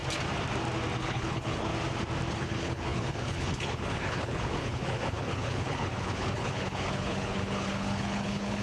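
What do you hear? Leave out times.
Mazda Miata race car's inline four-cylinder engine at racing speed, heard from inside the stripped cockpit.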